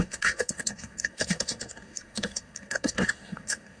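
Typing on a computer keyboard: a quick, uneven run of light key clicks that stops about three and a half seconds in.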